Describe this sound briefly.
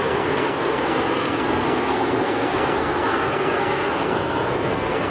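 Four F-16 Fighting Falcon jets, their Pratt & Whitney F100 turbofans running as they fly overhead in tight diamond formation.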